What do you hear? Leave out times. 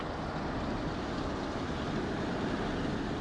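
Car driving along an unsealed forest road, heard from inside the cabin: a steady rumble of engine and tyre noise.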